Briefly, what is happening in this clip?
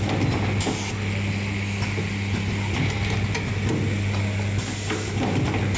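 Pneumatic automatic wire soldering machine running with a steady low hum, and several short bursts of air hiss from its pneumatic cylinders venting, some in pairs, among small clicks and knocks.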